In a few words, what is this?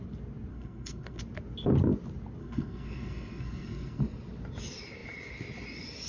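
toothbrush scrubbing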